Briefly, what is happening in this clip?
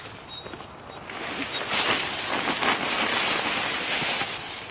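Dry brown compost material poured from a sack onto a compost pile in a pallet bin.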